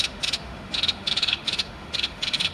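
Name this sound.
bulbul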